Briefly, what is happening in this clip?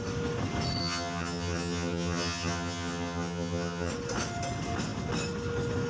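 Container freight wagons rolling past close by, wheels clattering over the rail joints.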